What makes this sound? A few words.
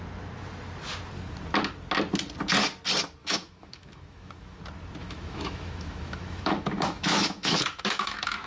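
hand tools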